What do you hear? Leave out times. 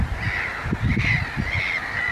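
A busy chorus of many water birds calling over one another, their short calls crowding together without a break. Irregular low rumbles come and go.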